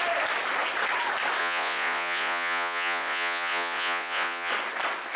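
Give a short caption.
Audience applauding.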